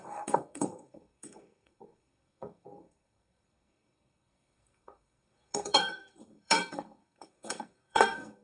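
A metal fork and spoon clink and tap against a cut-glass bowl as cookies are turned in jam and lifted out. A run of light clinks gives way to a pause of a couple of seconds, then louder, ringing clinks follow in the second half.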